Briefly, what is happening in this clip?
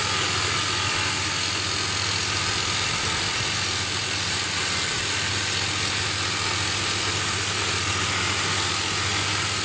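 SOOSAN STD14E top-hammer drill rig drilling into rock. Its TD45 hydraulic rock drill (drifter) hammers and rotates the drill string over the steady running of the rig's diesel engine.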